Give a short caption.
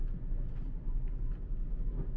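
Electric express train running, heard from inside a private compartment: a steady low rumble as it pulls out and gets under way.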